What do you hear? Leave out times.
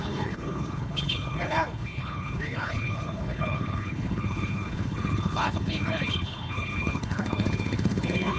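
Steady rumble of truck engines and street traffic with scattered voices.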